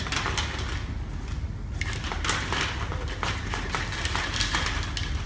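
Popped popcorn poured from a bowl onto a baking-paper-lined tray: a light, irregular rustling patter of popcorn landing on the paper, from about two seconds in until near the end.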